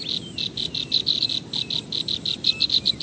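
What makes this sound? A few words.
cricket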